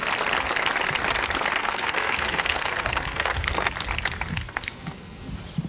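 Outdoor crowd applauding, dense clapping that thins out and dies away about three and a half to four and a half seconds in.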